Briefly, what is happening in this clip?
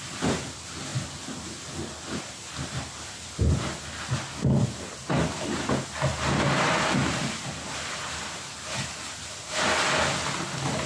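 Foam-soaked sponges squeezed and kneaded by hand in thick soap suds.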